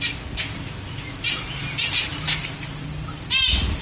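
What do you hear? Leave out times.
Zebra finch calling: short calls.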